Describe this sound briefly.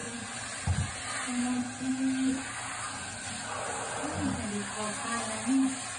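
A handheld shower sprays water steadily over a wet cat's fur in a bathtub.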